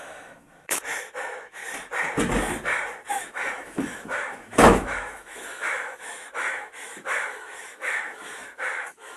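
Rapid, heavy panting of a frightened person, about three breaths a second, broken by a few knocks and thumps; the loudest thump comes about four and a half seconds in.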